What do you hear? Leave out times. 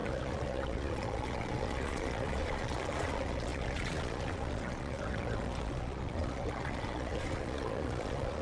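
Swimming pool water lapping and trickling steadily as people swim through it, with faint small splashes.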